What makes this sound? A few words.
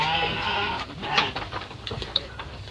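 sheep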